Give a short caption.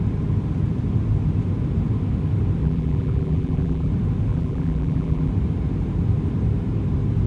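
Steady cabin noise inside an Airbus A320 in descent: a low rumble of the engines and airflow over the fuselage, with a faint steady hum.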